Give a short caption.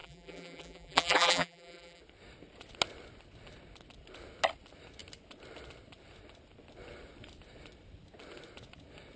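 Mountain bikes rolling over a rough dirt and gravel track, tyres crunching and the bike rattling over bumps.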